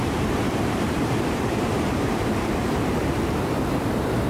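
White-water rapids of the Nile River rushing loudly and steadily.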